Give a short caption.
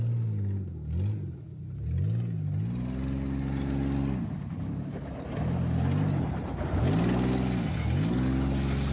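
Ford Bronco II's V6, with no exhaust on it, revved hard over and over as the truck spins its tyres through loose gravel.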